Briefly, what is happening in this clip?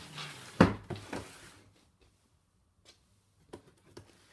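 Handling noise.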